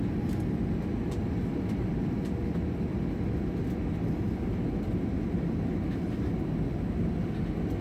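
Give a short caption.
Steady low roar of engine and airflow noise inside an Airbus A320's cabin during descent on approach to land, heard from a window seat, with a faint steady tone above the roar.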